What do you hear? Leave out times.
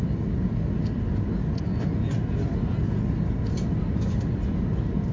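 Steady cabin noise of a Boeing 737 MAX 8 airliner in descent, heard from a passenger seat: an even, low rumble of its CFM LEAP-1B engines and the airflow over the fuselage, with a few faint scattered clicks.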